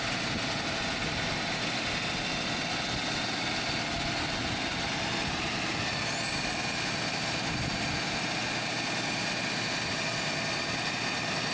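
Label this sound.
truck engine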